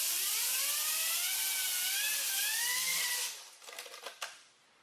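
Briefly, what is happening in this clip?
Compressed air hissing from a blow gun into a 3D-printed compressor wheel spinning on a fidget-spinner bearing.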